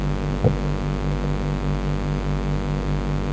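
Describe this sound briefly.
Steady electrical hum with hiss, picked up by a camera submerged in a turtle tank.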